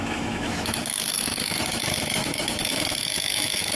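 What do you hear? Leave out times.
Energised Biccotest T122 30 kV AC high-voltage test set.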